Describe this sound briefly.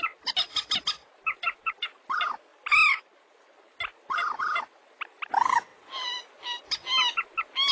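Purple swamphens calling: a dense run of rapid, repeated short calls, often overlapping.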